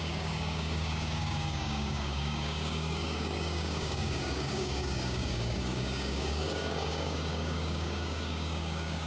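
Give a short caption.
Massey Ferguson GC1700-series sub-compact tractor engine running steadily while driving its front-mounted snow blower.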